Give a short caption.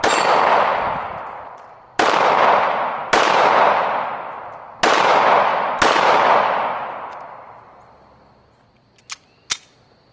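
Ten pistol shots from a Radom P-64 firing 9×18 mm Makarov.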